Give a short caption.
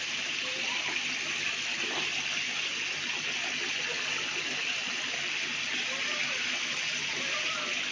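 Steady rush of water running into the tanks of a recirculating fish-rearing system.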